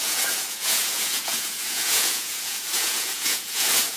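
Wrapping crinkling and rustling as it is pulled off a mug by hand, in uneven handling bursts.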